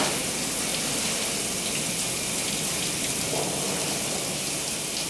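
Steady hiss of water from a running shower, with one short sharp hit about a third of half a second in.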